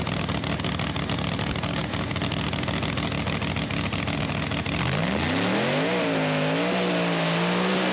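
Engine of a no-prep drag-racing Chevy Nova, running roughly at the starting line for the first half, then revving up with a rising, wavering pitch a little after halfway and holding at a steady high pitch as the car launches down the track.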